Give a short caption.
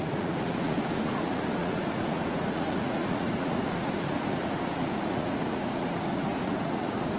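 Ocean surf breaking along the shore, a steady, even rush of water noise.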